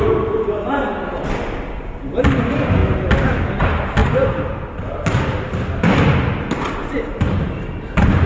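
Basketballs bouncing on a hardwood gym floor: a string of irregularly spaced thuds that ring on in the big hall, with voices in the background.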